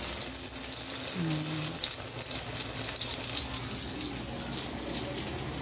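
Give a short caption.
Eggplant slices frying in hot oil in a pan: a steady sizzle with small crackles.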